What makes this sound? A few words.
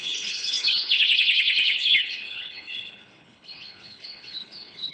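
birds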